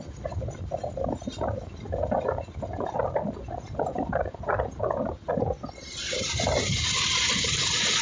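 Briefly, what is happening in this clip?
Wind rushing over a phone microphone on a moving motorcycle tricycle, with road and engine rumble beneath.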